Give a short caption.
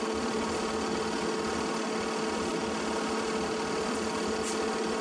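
Home-movie film projector running with a steady whirring hum and a constant mid-pitched tone.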